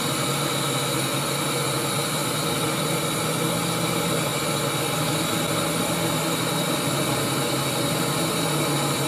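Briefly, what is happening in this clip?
Backpacking canister gas stove burner running steadily, an even hiss, heating a pot of water that is still well short of the boil.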